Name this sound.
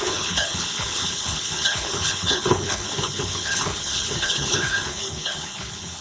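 frying meat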